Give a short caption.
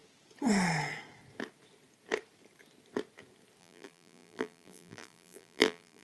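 Close-miked biting and chewing of pressed Turkestan edible clay tiles.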